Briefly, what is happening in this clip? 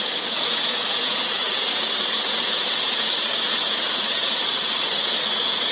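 Steady high-pitched drone of insects, unbroken and level throughout.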